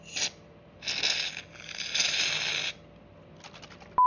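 Aerosol can of shaving foam hissing as foam is sprayed out in three spurts, the last the longest. Near the end a short, loud, steady beep.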